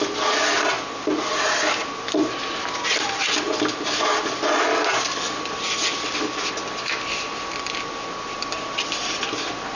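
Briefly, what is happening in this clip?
A sheet of paper being folded by hand.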